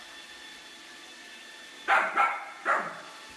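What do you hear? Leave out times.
Small black dachshund barking: short, sharp barks in bursts of two to four, about a dozen in all.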